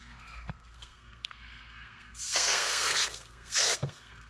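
Garden hose pistol-grip spray nozzle squeezed in two bursts of hissing spray: the first about halfway through, lasting nearly a second, and a shorter one just after. The water is rinsing out the belly cavity of a freshly gutted pompano.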